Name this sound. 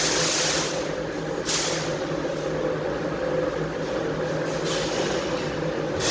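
laser cutter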